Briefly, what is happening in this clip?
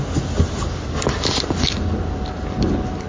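Handling noise from a large plastic-backed tablet being lifted and turned over on a cloth: irregular rustling with many small clicks and knocks.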